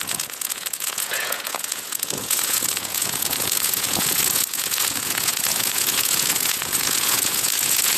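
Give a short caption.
Long, breathy blows on glowing embers and birch bark tinder.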